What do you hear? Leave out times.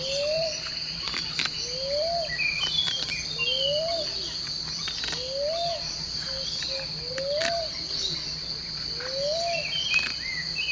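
Insect chorus: a steady high-pitched drone.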